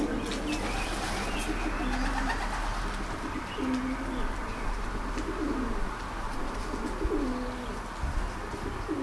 Halit Al Dir St, Nazareth, Israel - Pigeon fight
Flock of pigeons ruffling their wings trying not to slip off of wet plywood
מחוז הצפון, ישראל